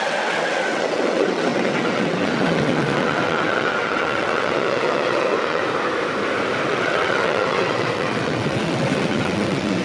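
A freight train of empty double-deck car-carrier wagons passes close by at speed, its wheels running on the rails with a steady, loud noise.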